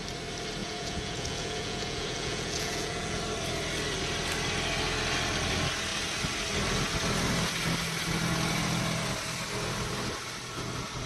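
John Deere 5210 tractor's diesel engine running steadily as it pulls a cultivator through dry soil. The engine grows louder as the tractor comes close and passes, loudest about five and a half to nine and a half seconds in, then eases off a little.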